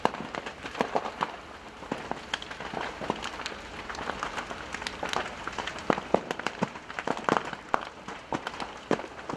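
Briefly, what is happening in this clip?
Large industrial building fire crackling, with dense, irregular sharp pops and snaps.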